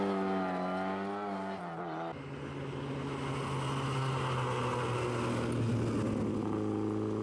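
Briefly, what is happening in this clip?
Lada 2107 rally car's inline-four engine revving hard, its pitch swinging up and down through gear changes and lifts across several passes.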